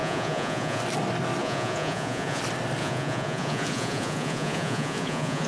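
Hot oil in a deep fryer sizzling and bubbling steadily around battered, sausage-wrapped fish cakes, with a few sharp metallic clicks of steel tongs and a faint steady hum underneath.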